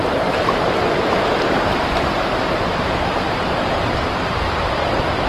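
River rapid's whitewater rushing, a steady loud wash of water.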